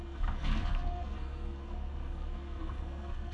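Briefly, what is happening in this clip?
Compact excavator's diesel engine running steadily under load, heard from inside the cab, with a hydraulic whine that rises and falls as the boom and bucket work.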